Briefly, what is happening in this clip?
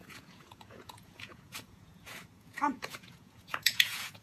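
A Great Dane puppy chewing a training treat: scattered small crunching clicks.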